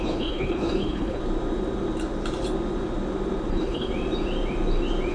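A songbird sings a quick phrase of about four repeated two-note figures, then sings it again a few seconds later, over a steady low hum. There is a faint click about two seconds in.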